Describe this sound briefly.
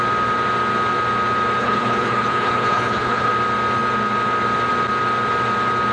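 Homge milling machine running a roughing end mill through an aluminium block: a steady high whine over the noise of the cut.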